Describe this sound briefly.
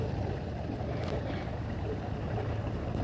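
A vehicle engine running steadily with wind buffeting the microphone.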